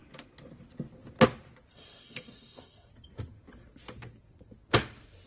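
Knocks and clicks of a hand handling the plastic enclosure of a valve control panel: one sharp knock at the start, the loudest just under one and a half seconds in, another about four and a half seconds in, with softer clicks between.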